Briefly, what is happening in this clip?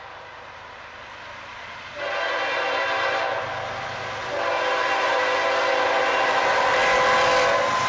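Locomotive multi-chime air horn sounding a chord in four blasts, long, long, short, long: the standard grade-crossing signal of an approaching train. The rumble of the oncoming train builds under the last two blasts.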